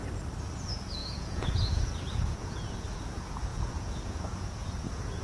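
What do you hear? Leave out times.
Outdoor ambience: a steady low rumble and a faint steady high hiss.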